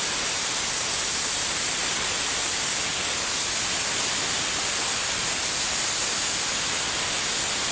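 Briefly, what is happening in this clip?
Electric drill spinning a homemade grating blade against dried coconut flesh, a steady, even hiss that does not let up.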